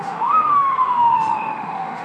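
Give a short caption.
Emergency vehicle siren wailing.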